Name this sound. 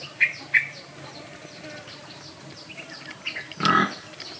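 animal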